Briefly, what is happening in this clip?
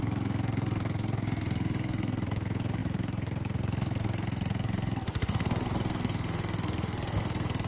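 Small engine of a rear-engine ride-on lawn mower running steadily as the mower is driven along.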